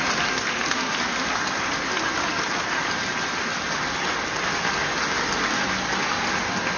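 A large crowd clapping steadily.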